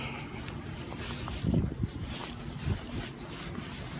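Wind buffeting a phone's microphone, a steady low rumble, broken by a short low sound a little under two seconds in.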